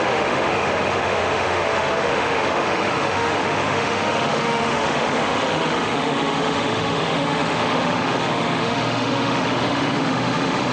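DB Class 218 diesel-hydraulic locomotive pulling a regional train out under power. Loud, steady engine noise with a high whine that rises slowly in pitch as it accelerates away.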